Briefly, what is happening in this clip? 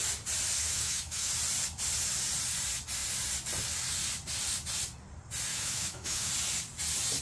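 Compressed-air gravity-feed paint spray gun hissing in bursts as the trigger is pulled and released.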